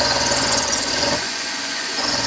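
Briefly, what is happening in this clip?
Milling machine end mill pecking into a connecting-rod blank.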